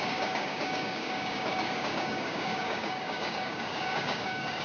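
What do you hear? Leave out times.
KRL electric commuter train passing close by at a level crossing, its wheels running over the rails, while the crossing's warning alarm rings steadily.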